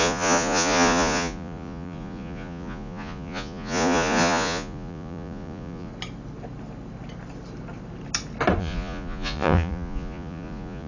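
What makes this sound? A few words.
noodle slurping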